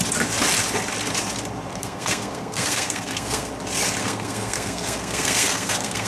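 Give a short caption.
Packing material being crumpled and handled, an irregular crinkling and rustling that comes in bursts of varying loudness.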